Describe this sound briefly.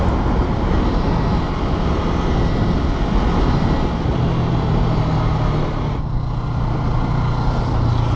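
Yamaha MT-03's parallel-twin engine running steadily under way, under heavy wind and road noise on the microphone.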